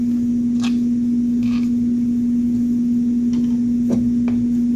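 A steady low hum on one unchanging pitch, with a few faint clicks and rustles as the thin thermistor wires are handled and split apart.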